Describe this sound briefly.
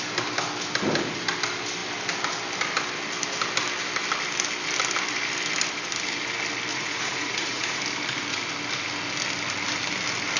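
Model electric locomotive of the Paulista 'Baratinha' running on a layout: a steady electric motor hum with a higher whine, and scattered sharp clicks.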